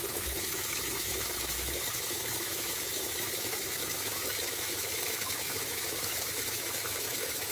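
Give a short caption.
Water from a garden hose nozzle pouring steadily into a plastic bucket of chicken feed, splashing into the soaking grain as the bucket fills.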